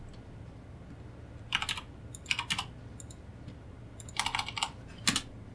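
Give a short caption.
Scattered clicks from a computer keyboard and mouse.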